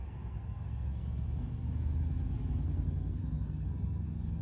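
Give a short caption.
Heavy decorated box truck's diesel engine running as it pulls away.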